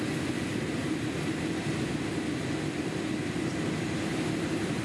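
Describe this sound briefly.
Steady cabin noise of a Boeing 787 airliner in flight: a constant low rush of airflow and engines.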